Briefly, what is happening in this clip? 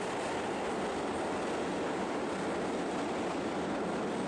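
Tobu 9000 series electric commuter train pulling out of an underground station.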